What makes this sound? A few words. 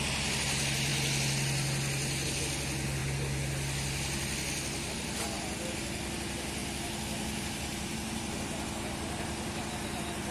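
engine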